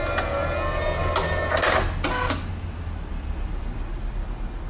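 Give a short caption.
Nikon Super Coolscan 5000 ED film scanner with SF-210 slide autofeeder running.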